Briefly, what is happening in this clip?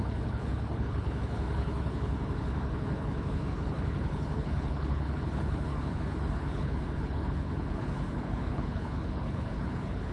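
Class 150 Sprinter diesel multiple unit's underfloor diesel engine running under power, heard from inside the carriage with wheel and rail noise.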